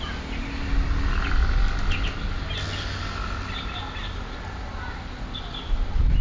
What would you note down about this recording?
Under the big banyan tree, wind and Leaves, Bird, Binaural recordings, Sony PCM D100+ Soundman OKM II